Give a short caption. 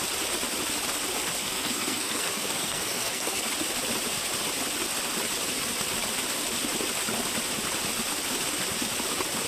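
Small waterfall splashing: a steady, even rush of falling water that holds the same level throughout.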